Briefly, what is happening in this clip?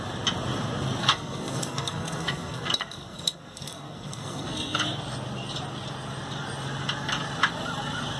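Steady road-traffic noise from passing motor vehicles.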